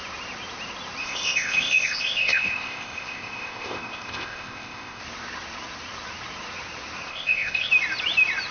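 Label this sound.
songbird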